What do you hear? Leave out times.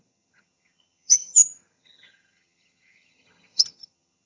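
A caged kemade giving loud, sharp 'cit' chirps.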